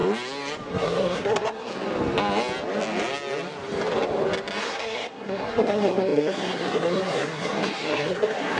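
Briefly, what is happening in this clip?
Several motoball motorcycle engines revving and accelerating on a dirt track, their pitch rising and falling again and again as the riders chase the ball.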